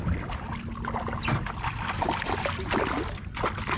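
A hooked crappie splashing and thrashing at the water's surface beside the boat: a run of irregular splashes that grows louder about halfway through.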